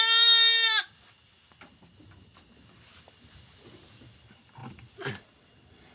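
A sheep bleats once, loud and quavering, for about a second. After that there are only faint shuffling sounds and a softer short call about four and a half seconds in.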